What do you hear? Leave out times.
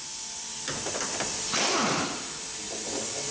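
Workshop disassembly noise in a van's engine bay: tool clicks and knocks, broken by about six short loud hissing bursts.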